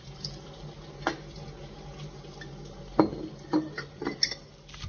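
Kitchen tap water running over glass jars being rinsed by hand, with a few sharp clinks as the glass is handled.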